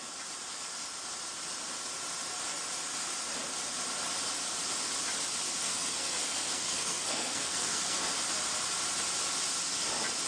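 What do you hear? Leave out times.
Pere Marquette 1225, a 2-8-4 Berkshire steam locomotive, venting steam.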